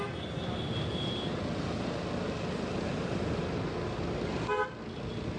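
Steady rumble of a motorbike ride in town traffic, with a vehicle horn tooting briefly right at the start and again, louder, near the end.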